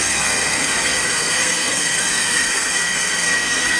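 Submerged arc welding tractor running a weld along a steel plate under a bed of flux: a loud, steady hiss with a constant high whine.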